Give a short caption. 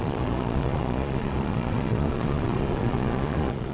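Steady road and engine noise heard inside a moving car's cabin: a continuous rumble of tyres and engine at highway speed.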